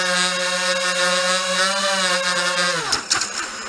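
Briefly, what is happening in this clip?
Eachine Wizard X220 racing quadcopter's four brushless motors and propellers whining in flight on a 4S battery, heard from a camera on board.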